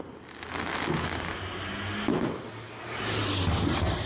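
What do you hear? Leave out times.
Aerial fireworks going off overhead in rapid succession: an irregular run of sharp bangs and pops, broken by several longer hissing stretches.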